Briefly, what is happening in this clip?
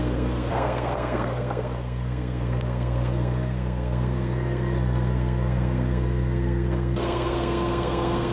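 Skid-steer loader's engine running steadily while it moves pallets of blocks, its low hum stepping up and down in pitch several times as the load and throttle change.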